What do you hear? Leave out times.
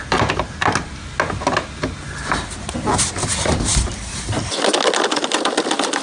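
Hand screwdriver working a screw in the hard plastic panels of a Sea-Doo Spark: scattered light clicks and rattles.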